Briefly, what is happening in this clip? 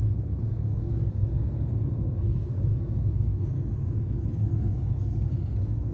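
Steady low rumble of road and engine noise inside a moving car's cabin.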